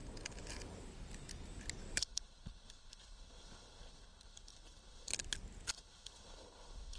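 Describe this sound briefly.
Sharp metallic clicks of fishing pliers and the treble hooks of a Daiwa Double Clutch diving lure as a hook is worked out of a fish: a few separate clicks.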